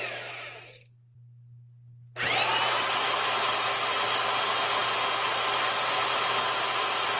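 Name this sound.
electric drill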